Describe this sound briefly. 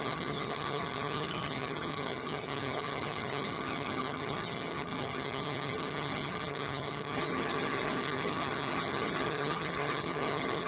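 Metal lathe running steadily with the chuck spinning as a cutting tool turns down a metal shaft.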